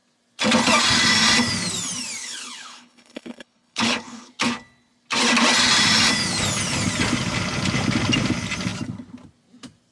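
New starter cranking a 4.3 OMC V6 sterndrive engine in two long attempts, with two short blips between them. The engine turns over without catching, which the owner takes as a sign that it needs a fuel-system cleaner. The cranking runs down on a weakly charged battery.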